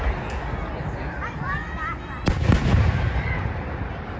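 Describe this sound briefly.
Aerial firework shells bursting.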